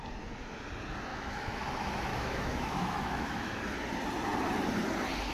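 Road traffic on a wet street: a steady rush of tyre and engine noise from passing cars, swelling around the middle and again near the end.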